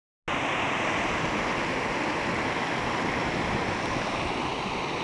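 Rushing water of a small river cascade pouring over rocks: a steady, even rush that starts suddenly under half a second in.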